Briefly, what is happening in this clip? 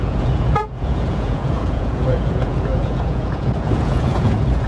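Steady drone of a Scania K360iB coach's rear-mounted diesel engine with tyre and road noise, heard from the driver's cab while cruising on a motorway.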